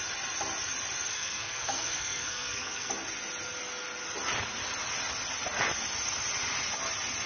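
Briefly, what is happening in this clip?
Leapion T8000 fiber laser tube cutter cutting 1 mm stainless steel round tube.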